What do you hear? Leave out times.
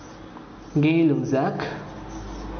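Marker pen writing on a whiteboard, with faint scratching strokes.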